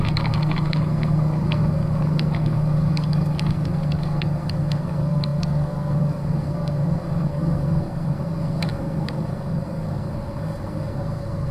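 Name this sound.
machine hum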